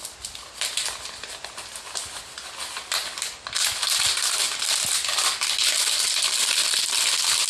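Plastic bag crinkling as carob flour is poured out of it into a plastic tub. There are scattered crackles at first, then steady, louder crinkling from about halfway through.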